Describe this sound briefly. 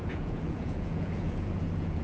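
Low, steady drone of a boat's engine running, with wind and lapping water beneath it.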